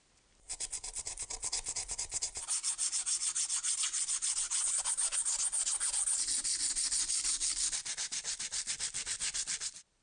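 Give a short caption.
Abrasive rubbing by hand.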